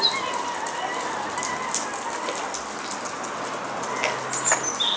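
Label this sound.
bird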